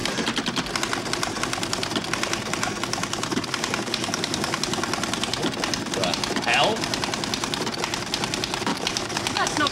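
Computer printer chattering as it prints onto continuous fanfold paper: a steady, fast stream of mechanical clicks.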